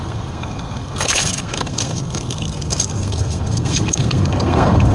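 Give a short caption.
Scattered light clicks and knocks from a telescoping antenna mast being raised and its sections set.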